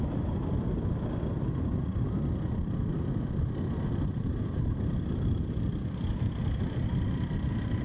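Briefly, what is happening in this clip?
Traffic noise heard from a moving motorbike: a steady low rumble of engine and road noise.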